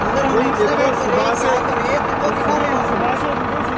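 Men's voices talking, not clear enough to make out words, over a steady engine running in the background.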